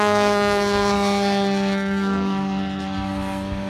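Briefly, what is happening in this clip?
DLE 170 twin-cylinder two-stroke petrol engine and propeller of a large RC model plane flying past overhead.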